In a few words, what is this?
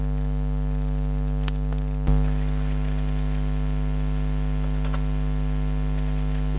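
Geiger counter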